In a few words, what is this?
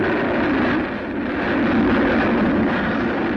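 rocket explosion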